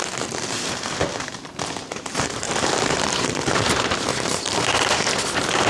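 Fabric sleeve rustling as a fiberglass rod is forced into a tight, airtight TPU connector, then two short sputtering hisses near the end: trapped air escaping past the rod in a pressure release that sprays out Windex, just before the rod slips the rest of the way in.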